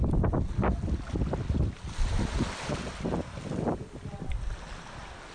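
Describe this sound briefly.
Gentle surf washing up over sand at the water's edge.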